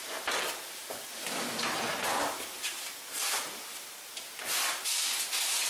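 Oven and baking pans being handled: a few knocks and short scrapes of metal, the loudest a sharp knock about two seconds in, as the pan of hot water goes back into the oven and the oven is shut.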